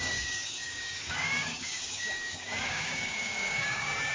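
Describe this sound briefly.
Vacuum cleaner running with its hose nozzle held against a cat's fur.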